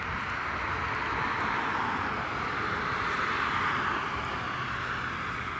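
A car driving past on the road, its tyre noise swelling to a peak about midway and then fading as it drives off.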